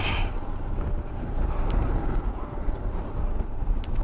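Motorcycle being ridden on a rough off-road mountain track: a steady engine and road rumble, with wind buffeting the microphone.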